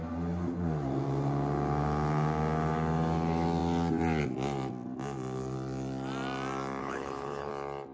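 Yamaha R15 V3's single-cylinder engine through an SC Project titanium full-system exhaust, accelerating past with its pitch climbing steadily. The pitch drops sharply about four seconds in, holds steady, and fades near the end.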